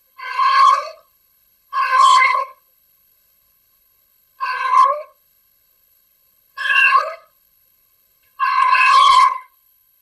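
Cat meowing: six loud meows, each under a second long, with gaps of one to two seconds between them.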